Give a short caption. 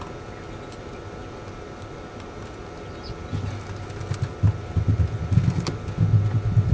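Handling noise on a workbench as a small model locomotive gear truck is worked on.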